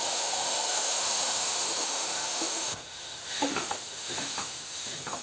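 Soaked, lightly pressure-cooked chana dal frying in hot oil and masala in a saucepan, a loud steady sizzle that stops suddenly about two and a half seconds in. After that, a wooden spoon stirring the dal, with a few scrapes and knocks against the pan.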